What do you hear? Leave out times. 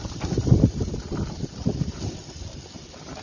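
Food sizzling on a hot gas grill with a steady hiss, and a few low knocks as ears of corn are set down on the grates.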